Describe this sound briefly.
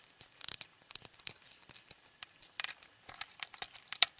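Hobby knife scraping and snipping leftover support material off a silver PLA 3D print: a string of short, irregular scratchy clicks.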